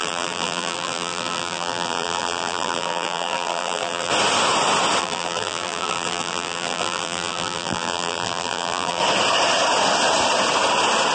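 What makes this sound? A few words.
model train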